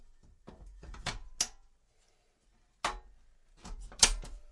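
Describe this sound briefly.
Coleman portable butane stove having its gas canister changed: a series of metallic clicks and knocks as the canister is fitted and locked into place.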